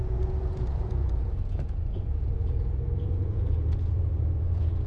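City transit bus heard from inside while it drives: a heavy, steady low rumble of engine and road noise, with a faint steady whine over it as the bus turns a corner.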